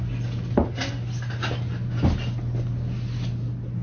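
A spoon clinking and scraping against a stainless steel mixing bowl as cupcake batter is scooped out, a few sharp clinks standing out, over a steady low hum.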